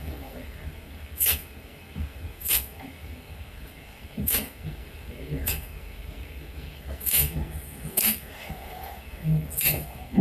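Grooming scissors snipping the fur around a dog's paw: about six separate sharp snips, one to two seconds apart, the last two loudest.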